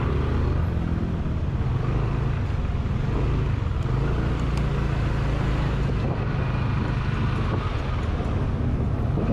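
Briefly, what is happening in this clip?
A motorcycle riding at road speed in traffic: the engine runs steadily, its note shifting now and then, under continuous road noise.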